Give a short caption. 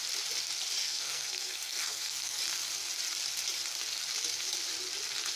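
Garlic cloves, chopped green chillies and ginger sizzling in a little mustard oil in a wok, with a spatula stirring and scraping against the pan in frequent small clicks; they are being lightly fried to drive off their moisture and sharpness.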